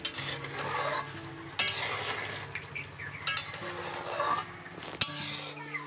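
A flat metal spatula stirring cauliflower curry in an aluminium kadai, scraping wetly through the gravy, with several sharp clanks of the spatula against the pan.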